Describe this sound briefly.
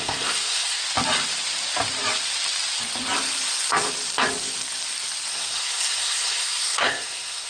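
Red beans and smoked sausage sizzling with a steady hiss on a Blackstone steel griddle, while a metal spatula scrapes through them. About six sharp clanks of the spatula on the steel ring briefly.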